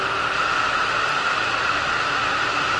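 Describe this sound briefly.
KiHa 85 diesel railcar standing at the platform with its engines idling, a steady drone.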